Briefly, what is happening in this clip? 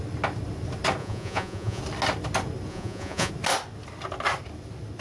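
Plastic snap-fit tabs of an LCD monitor's case clicking and snapping as the back cover is worked loose by hand.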